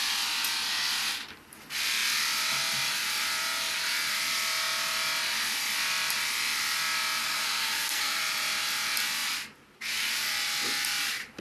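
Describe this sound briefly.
Small electric pet trimmer buzzing steadily while it trims the fur around a cat's paw pads.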